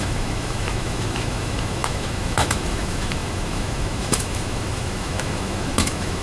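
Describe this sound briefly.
A cat playing with a small ball toy on a foam floor mat.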